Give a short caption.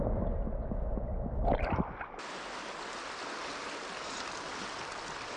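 River water heard with the microphone held underwater: a muffled, low rumbling gurgle of flowing current.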